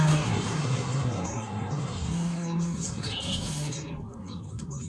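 Denim rustling as the jeans are smoothed and lifted by hand, over a low hum; the rustle fades about four seconds in, leaving faint bird chirps.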